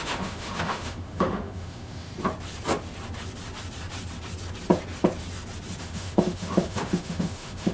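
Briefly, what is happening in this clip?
A rag and gloved hands rubbing over the wooden handle of a hand saw, a steady scratchy wiping.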